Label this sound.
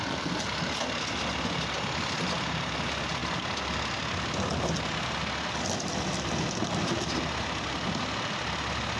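garbage truck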